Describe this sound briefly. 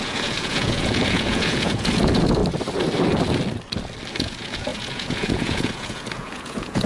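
Wind rushing over an action camera's microphone together with a BMX bike's tyres rolling over a packed-dirt track, a steady noise that swells and eases.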